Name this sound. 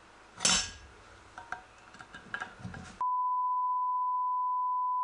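metal clank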